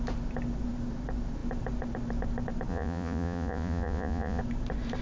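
Typing on a keyboard: quick, irregular key clicks in short runs with brief pauses, over a steady low hum.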